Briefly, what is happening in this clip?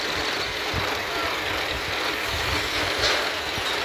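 Steady outdoor traffic and street noise.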